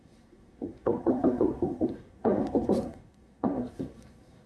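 A rapid run of knocks, about six or seven a second for just over a second, followed by two shorter bursts of knocking.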